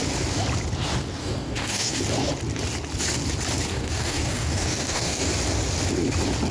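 Mute swans and their cygnets feeding at the water's surface, their bills dabbling and dipping with many short, repeated splashes and sloshing.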